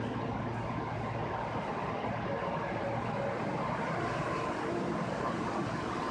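Osaka Municipal Subway 22 series train standing with its doors open: a steady hum from its onboard equipment running while it waits, with a low drone and a few held tones over it.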